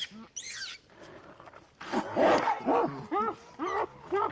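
Young macaques screaming: high, gliding squeals in the first second, then from about two seconds in a harsh shriek followed by a rapid run of short, arched cries, several a second.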